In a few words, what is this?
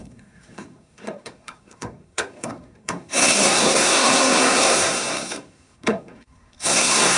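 cordless ratchet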